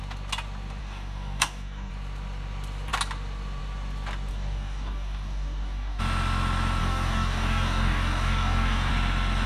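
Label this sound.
tractor engine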